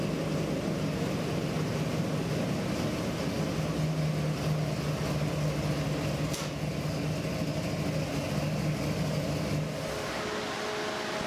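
Ford 418W stroker small-block V8 running steadily at low speed on an engine dyno just after a full-throttle pull. It shuts off about nine and a half seconds in, leaving a steady, quieter hum.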